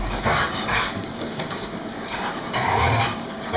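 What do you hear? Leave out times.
Two dogs play-fighting, growling and snarling at each other in irregular bursts throughout.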